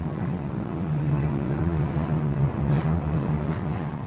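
Tram running along the street, heard from inside the car: a steady low hum from the motors with the noise of the wheels on the rails.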